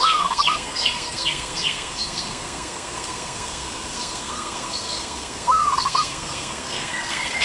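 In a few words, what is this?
dove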